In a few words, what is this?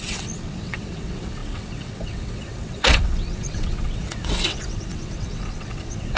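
knife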